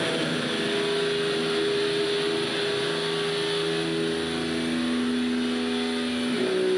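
Live band's keyboards and electric guitar playing a droning passage: held notes over a dense wash of noise. The chord shifts about half a second in and again near the end.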